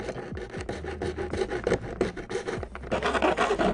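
Hacksaw cutting across a clear corrugated plastic roofing sheet in quick back-and-forth rasping strokes, getting louder about three seconds in.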